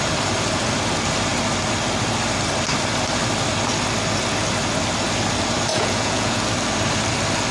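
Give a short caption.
Chicken, cabbage and potato stew simmering and sizzling in a wok: a steady hiss with a dozen or so scattered sharp clicks.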